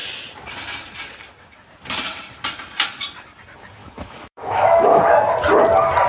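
Siberian huskies vocalising: a few sharp clicks and rattles in the first half, then, from about two-thirds in, a loud run of high, wavering whines and yips.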